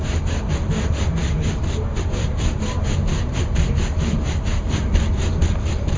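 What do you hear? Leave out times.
Rapid back-and-forth hand scrubbing.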